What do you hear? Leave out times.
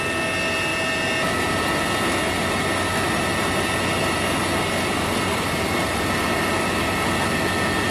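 Loud, steady cabin noise of a CH-53E Super Stallion heavy-lift helicopter in flight: its three turboshaft engines, rotor and gearbox running, with a few steady high whining tones over the noise. The rear ramp is open, so the cabin is also full of rushing air.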